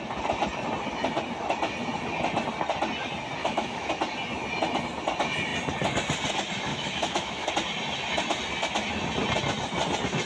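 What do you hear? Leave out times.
Indian Railways express train of LHB coaches, hauled by a WAP-7 electric locomotive, passing close by at speed, its wheels clattering steadily over the rails as the coaches rush past.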